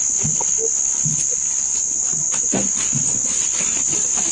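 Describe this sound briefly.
Crickets chirring in a steady high-pitched drone, with a few short soft knocks from someone soaping and scrubbing herself.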